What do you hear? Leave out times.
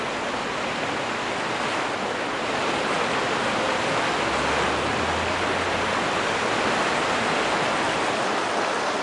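Steady rush of water falling in a fountain cascade, an even noise that holds unchanged throughout.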